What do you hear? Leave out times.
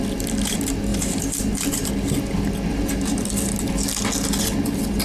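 Foil wrapper of a Kinder Surprise chocolate egg being peeled off by hand.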